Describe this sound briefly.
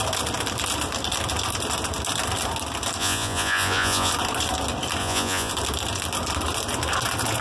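Pet mice crunching and nibbling dry pellet food: a faint, dense run of quick little clicks and crackles.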